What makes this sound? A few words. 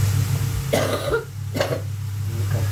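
cough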